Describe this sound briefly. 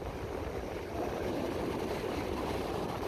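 Ocean surf.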